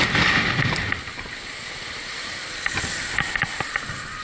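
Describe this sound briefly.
Wind buffeting an action camera's microphone as a bicycle is ridden, with scattered knocks and rattles from the bike over rough pavement. The wind swells in louder rushes.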